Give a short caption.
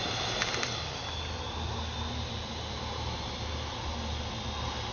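Parrot AR.Drone 2.0 quadcopter in flight: a steady whirring hiss from its four electric rotors and propellers, with a faint high whine held level.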